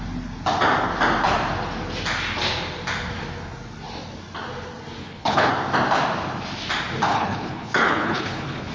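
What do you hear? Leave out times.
Table tennis ball being struck by rubber paddles and bouncing on the table in rallies: sharp, quick clicks with a short echo.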